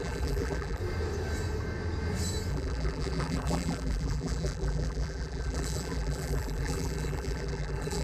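Tank cars of a freight oil train rolling past close by: a steady heavy rumble of steel wheels on rail, with scattered clicks and clanks as the wheels pass over rail joints.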